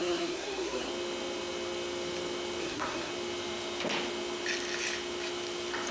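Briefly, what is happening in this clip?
Light clicks and taps of small parts being fitted into an HK416 .22 lower receiver while the magazine release is assembled.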